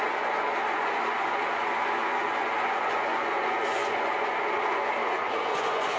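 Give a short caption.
RIDGID K-60 sectional sewer machine running, its electric motor spinning 7/8-inch cable down a clogged areaway drain with a steady mechanical whine.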